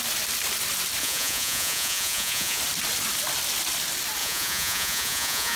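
Water trickling and spattering down a wet rock face from a small falls: a steady hiss with scattered drips.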